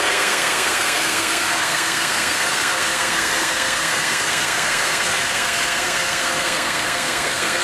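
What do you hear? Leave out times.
CD horizontal bandsaw running as it saws a log, a loud steady hiss of the band blade over the hum of its motors.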